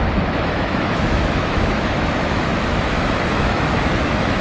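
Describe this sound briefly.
Ocean surf breaking, with wind rumbling on the microphone: a steady wash of noise with no distinct engine note.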